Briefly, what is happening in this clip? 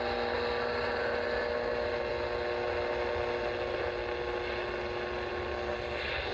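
JCPenney 680-3802B clock radio's speaker giving out steady static hiss with several steady whining tones over it, tuned between stations with nothing clear coming through.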